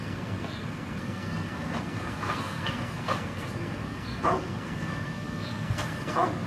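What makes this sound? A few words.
dog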